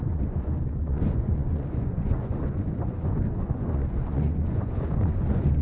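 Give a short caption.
Wind rushing over a GoPro Hero 6 Black's microphone as a mountain bike is ridden along a road. The loud, steady rumble is broken by many small knocks and rattles.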